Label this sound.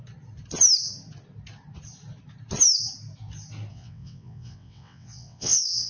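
white-eye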